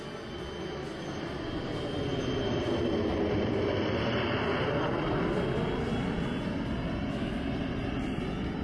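Swiwin 220 model jet turbine of a 1:4 scale Soko Galeb G2 RC jet flying past. It grows louder to a peak about three and a half to four and a half seconds in, then fades as its pitch drops.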